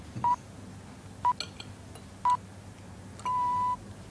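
Radio hourly time signal: three short beeps about a second apart, then a longer beep at the same pitch marking the full hour just before the news.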